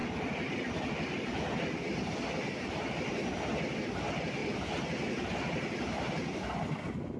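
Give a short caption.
Frecciarossa high-speed train passing close by at speed.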